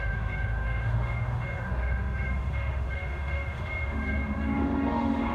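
Grade-crossing bell ringing in a steady, even pattern. About three-quarters of the way in, the low chime steam whistle of Norfolk & Western 611, a J-class 4-8-4 steam locomotive, begins to sound in the distance as it approaches.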